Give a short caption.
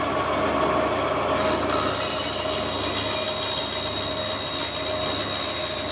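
Band saw running and cutting through a wooden board along a gradual curve.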